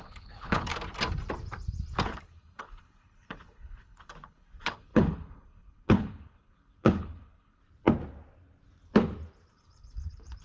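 Heavy wooden knocks of a mallet striking timber-frame joints: a clatter of blows at the start, then five strong, evenly spaced strikes about a second apart, then lighter taps.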